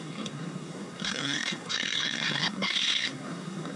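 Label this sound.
parakeet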